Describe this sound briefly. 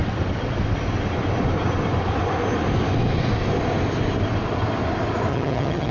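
Twin-engine jet airliner on short final approach.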